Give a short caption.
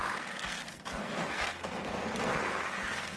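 Hardwood and charcoal smoker pellets being stirred by hand in a plastic bucket to mix the blend: a continuous rattle of many small pellets clattering against each other and the bucket wall.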